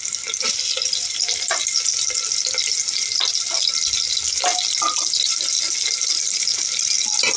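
Sliced onions frying in hot oil in a pressure cooker: a steady sizzle with scattered crackles and pops, slowly growing louder. A sharp knock sounds near the end.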